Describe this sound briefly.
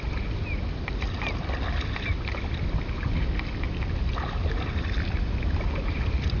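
Water lapping and splashing against a kayak hull as it is paddled, with scattered small drips and splashes from the paddle over a steady low rumble.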